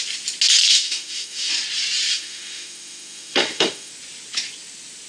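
Handling noise at a workbench: a sharp click with a rustle of paper, then two quick knocks as a pair of metal sleeve crimping pliers is set down on the tabletop.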